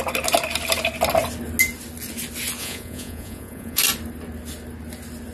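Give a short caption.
Rapid clinking and rattling of small hard items, like a brush and small glasses handled on a work table.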